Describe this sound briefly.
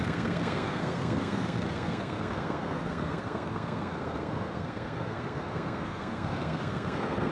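Yamaha Thundercat's inline-four engine revving up through several gears, the pitch climbing and dropping at each shift.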